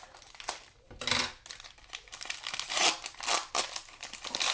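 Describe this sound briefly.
Cellophane wrapper of a pack of trading cards being torn open and crinkled by hand.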